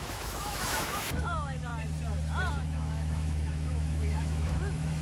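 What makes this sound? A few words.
boat engine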